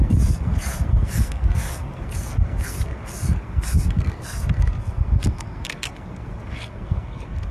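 Aerosol spray paint can spraying in short quick bursts, about two a second, as light coats go onto plastic whirligig blades. The bursts thin out about five seconds in, giving way to a few sharp clicks and one last short spray.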